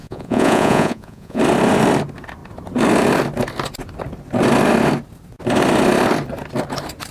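Domestic electric sewing machine stitching a seam through layers of lycra. It runs in five short bursts of under a second each, with brief pauses between them.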